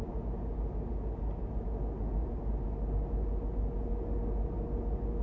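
Car driving along a city street: a steady low rumble of engine and road noise, with a faint constant hum over it.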